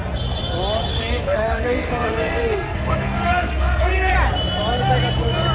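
Crowd babble of a busy outdoor market: many overlapping voices of shoppers and vendors, none clear, over a steady low rumble of traffic.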